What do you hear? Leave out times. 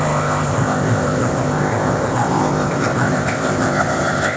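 New Holland 8060 combine harvester running steadily as it cuts and threshes rice in a paddy field, a loud, constant low engine hum with the clatter of the machine over it.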